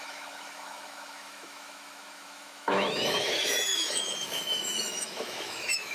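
Metabo sliding mitre saw switched on about halfway through, its motor whining as the blade cuts through a wooden frame piece, the pitch slowly dropping under the load of the cut.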